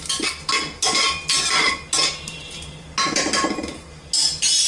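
Metal spoon scraping and clinking against the bottom and sides of an aluminium pressure cooker, stirring whole spices frying in oil: a string of short, irregular scrapes and clinks.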